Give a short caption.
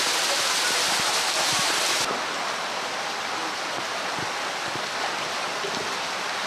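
Heavy rain falling on the water of a pool, a steady hiss.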